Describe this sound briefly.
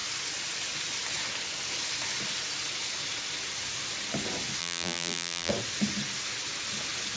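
Liver and chopped peppers sizzling steadily as they fry in hot oil in a pan, with a few sharp clicks.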